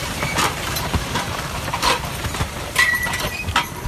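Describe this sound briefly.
Horse-drawn sulky plow turning grass sod behind a walking three-horse draft team: a steady scraping, tearing noise of soil and roots with frequent clicks and clinks of harness and plow.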